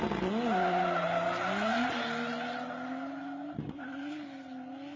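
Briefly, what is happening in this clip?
A low boom dies away.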